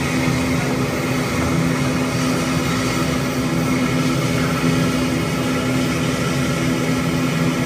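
Steady drone of an aircraft's engines and cockpit ventilation heard from inside the cockpit while it rolls slowly across the apron. A constant low hum runs under an even hiss.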